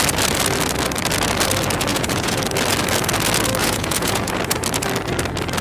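Touring motorcycle riding at road speed: wind rushing loudly over the microphone, with the engine running steadily underneath.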